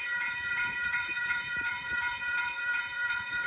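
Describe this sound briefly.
Railroad grade-crossing warning bell ringing steadily in fast, even strokes.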